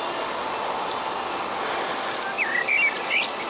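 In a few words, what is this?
bird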